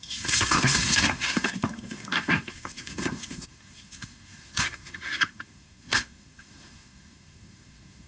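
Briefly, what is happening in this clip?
Folded paper insert rustling and crinkling as it is handled.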